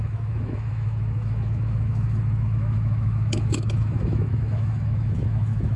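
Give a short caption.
A steady low engine hum, with a few light clicks.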